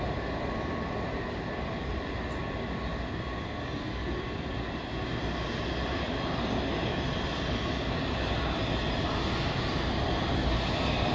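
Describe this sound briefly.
Washington Metrorail train in an underground station, its motors whining in several rising tones as it pulls out.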